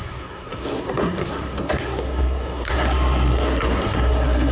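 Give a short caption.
Plastic parts of a toy excavator being handled and fitted during reassembly: scattered sharp clicks and rattles.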